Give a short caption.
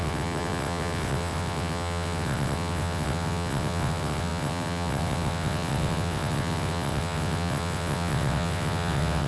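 Cars driving past on a road.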